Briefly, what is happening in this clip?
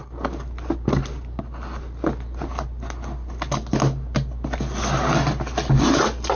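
A cardboard parcel being unpacked by hand: box flaps pulled open, kraft packing paper and bubble wrap crinkled and torn, with many sharp clicks and scrapes scattered throughout.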